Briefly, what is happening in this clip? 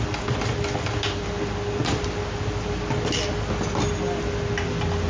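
Scattered metallic clicks and knocks as a petrol chainsaw is handled on a workbench and a screwdriver is worked against its casing, over a steady low hum.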